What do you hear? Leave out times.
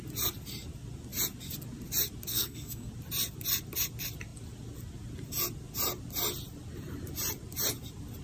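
Pencil scratching on sketchbook paper as long curved lines are drawn: a faint run of short, irregular strokes.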